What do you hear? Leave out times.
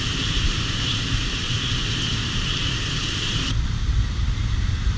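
Heavy hurricane rain and gusting wind, a steady hiss of downpour on pavement and foliage with low wind rumble beneath.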